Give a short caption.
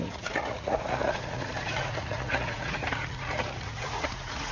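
Long-handled concrete float, a steel Fresno, scraping and swishing irregularly as it is pushed and pulled over wet concrete, over a steady low hum.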